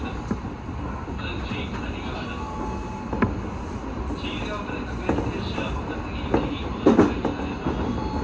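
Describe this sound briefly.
Odakyu 1000-series electric train running, heard from inside the driver's cab: a steady rumble of wheels and motors.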